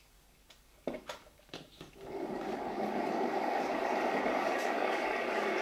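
A few short clicks, then the KASB-70/30 electric motor of a 1964 Gamma II vacuum cleaner, powered from a rectifier, spins up about one and a half seconds in and runs steadily with an even whir.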